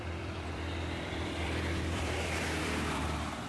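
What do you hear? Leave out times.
Road traffic: cars and a truck pass close by one after another, each swelling up and fading with a falling engine note.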